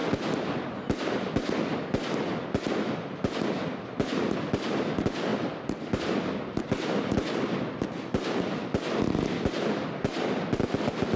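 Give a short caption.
Professional fireworks display in a rapid barrage.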